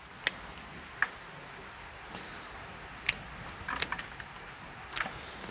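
Scissors snipping through the roots of a Cattleya orchid: a handful of short, sharp snips at irregular intervals, with a quick run of them about three and a half seconds in, as the old roots are cut away.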